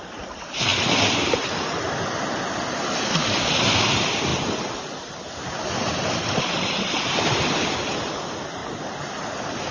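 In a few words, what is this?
ocean waves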